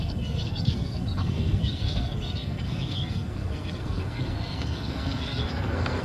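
A large flock of waterfowl on open water calling, with many overlapping short, wavering chirps and squeaks, over a low steady rumble.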